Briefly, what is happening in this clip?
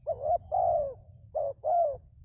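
Spotted dove cooing.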